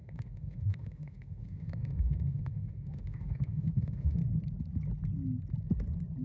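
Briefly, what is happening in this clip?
Muffled low rumble of water moving against a camera held underwater.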